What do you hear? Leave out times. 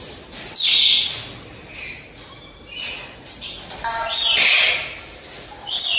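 Wreathed hornbill calling.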